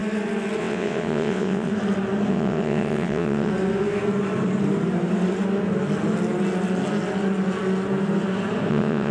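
Several BriSCA F2 stock car engines running together, their pitches rising and falling as the cars circle the track.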